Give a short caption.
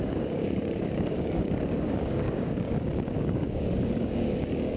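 Clone kart's single-cylinder four-stroke engine running hard at race speed, heard from the kart itself, its pitch climbing slowly along the straights and dropping back into the corners, several times over.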